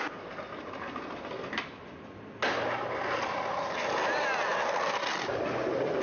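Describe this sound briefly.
Skateboard wheels rolling on concrete, with the clatter of the board during tricks, over several clips. The sound breaks off and starts again abruptly several times.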